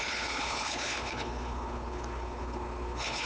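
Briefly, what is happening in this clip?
A Stihl 2-in-1 Easy File rasps across the cutters and depth gauges of a chainsaw chain held in a vise.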